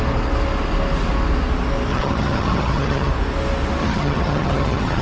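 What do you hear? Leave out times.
City street traffic, with a double-decker bus's engine running close by as a steady hum over the noise of passing cars.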